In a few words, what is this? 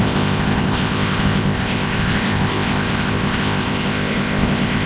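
race car engine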